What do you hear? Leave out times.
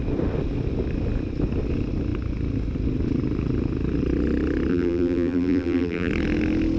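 Supermoto motorcycle engine running at speed, heard from the bike under heavy wind rush; the revs rise and fall several times as the rider accelerates.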